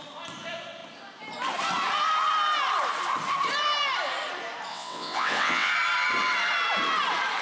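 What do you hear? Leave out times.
A basketball bouncing on a hardwood gym floor during play, with players and spectators shouting loudly over it.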